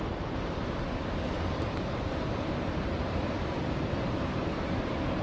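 Steady rushing noise of ocean surf mixed with wind, cutting off suddenly just before the end.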